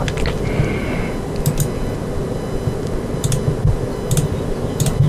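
Computer mouse button clicking several times, mostly in quick pairs, over a faint low background hum.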